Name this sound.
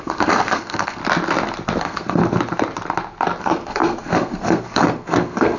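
bubble wrap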